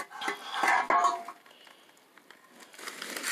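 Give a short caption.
Metal clanks and scraping as a catalytic converter's flange is pushed and shifted against the exhaust manifold to line up the bolt holes.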